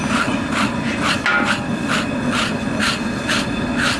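Metal bell-type hog scraper scraping hair off the scalded skin of a whole hog, in quick repeated strokes of about two or three a second, with one harder stroke about one and a half seconds in.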